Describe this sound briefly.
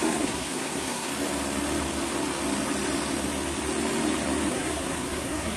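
Propellers of a JOYANCE JTC30 roof-cleaning drone, a large quadcopter, humming steadily as it hovers and flies while spraying.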